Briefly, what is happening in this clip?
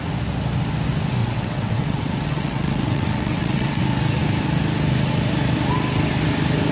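Steady outdoor background noise: a low hum under an even hiss, with no distinct calls or knocks.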